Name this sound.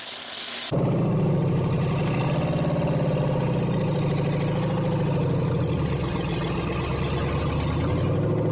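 buggy engine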